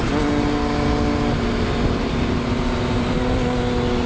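Triumph Street Triple 675 inline three-cylinder engine running steadily at motorway cruise, its pitch dropping a step just after the start. Heavy wind rumble on the microphone lies under it.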